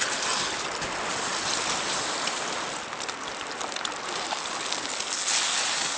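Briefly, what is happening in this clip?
Bacon sizzling in a frying pan, a steady hiss; in the last stretch eggs fry in a lidded pan over campfire coals and the sizzle grows louder and brighter before it cuts off. A run of sharp clicks opens it.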